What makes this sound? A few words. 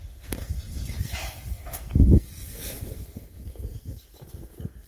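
wind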